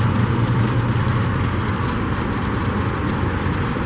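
Steady low rumble with an even hiss over it, unchanging throughout.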